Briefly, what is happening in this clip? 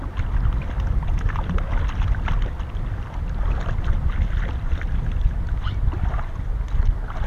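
Water splashing and sloshing as a puppy is washed by hand in shallow river water.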